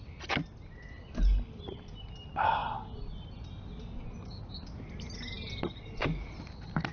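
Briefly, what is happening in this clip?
Small birds chirping faintly.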